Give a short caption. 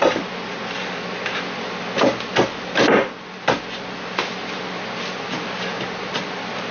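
Wooden boards knocking against each other and the cart as they are laid and shifted on a wheeled cart.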